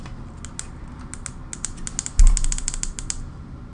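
Trading cards handled at close range: a run of light clicks and rustles of card stock and plastic. A soft thump about two seconds in is the loudest sound.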